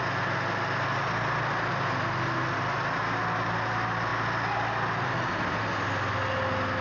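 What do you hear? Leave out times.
Okuma Robusturn LFS15-2SP CNC lathe running with its spindle and chuck spinning: a loud, steady machine hum and whir.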